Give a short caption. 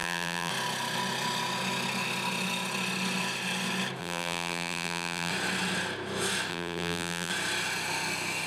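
Wood lathe spinning a stool-leg blank while a hand-held turning tool cuts into it: a steady scraping hiss over the machine's hum.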